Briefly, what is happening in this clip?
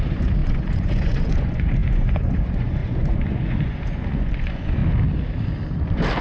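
Mountain bike riding on dirt singletrack: steady wind rumble on the microphone with the tyres rolling and the bike rattling over the trail.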